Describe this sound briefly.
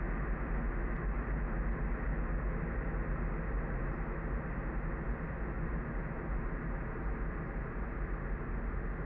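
Steady, soft pink noise layered for sleep, heaviest in the deep low end and cut off above the mid-highs so it carries no hiss. It runs on evenly without any change or event.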